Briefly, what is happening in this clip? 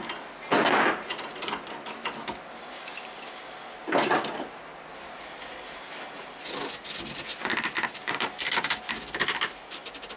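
Ratchet wrench clicking in runs of rapid, evenly spaced clicks as it turns the forcing screw of a two-jaw gear puller. A few single sharp metal knocks fall between the runs.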